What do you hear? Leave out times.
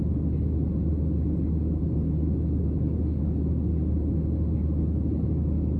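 Steady cabin noise of a Boeing 737-700 climbing after takeoff: a low, even rumble of its CFM56-7B turbofan engines and rushing air, with a steady low hum underneath.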